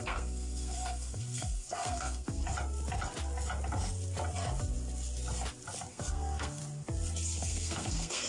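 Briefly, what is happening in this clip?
Wooden spatula stirring and scraping shredded chicken frying in butter in a nonstick frying pan, with light sizzling and frequent clicks of the spatula against the pan.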